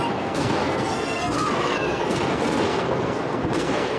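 Fireworks display: aerial shells bursting in quick succession, about two bangs a second, over a steady crackle, with a few thin whistling tones gliding between the bangs.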